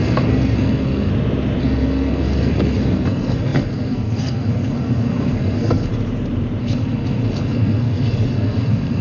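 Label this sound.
car interior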